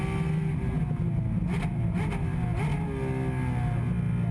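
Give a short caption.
Ferrari 599XX Evo's V12 racing engine heard from inside the cockpit, lapping at full pace: loud, its pitch repeatedly climbing under acceleration and dropping through downshifts into the corners.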